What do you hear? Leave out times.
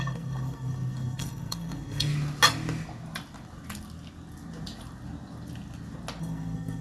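Metal fork clinking and scraping against a glass plate during a meal: a scattering of sharp clicks.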